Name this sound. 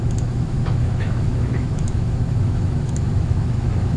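computer mouse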